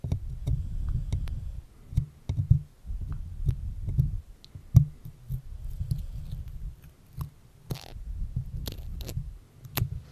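Fingers handling a microphone close up, sticking stickers on and peeling them off: muffled low thumps and rubbing against the mic, broken by many small sharp sticky clicks and a couple of brief peeling rasps.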